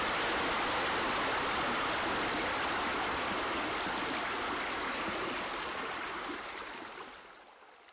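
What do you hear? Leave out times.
Loud, steady rush of falling, splashing water, as from a pool's waterfall spillways.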